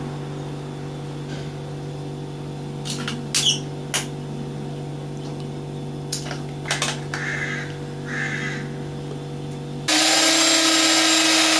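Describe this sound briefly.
Drill press drilling the centre hole in a brown plastic plate.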